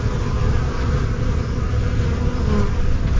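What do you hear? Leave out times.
Honeybees buzzing in numbers around the entrance of their hive boxes, a steady drone over a low rumble that rises and falls.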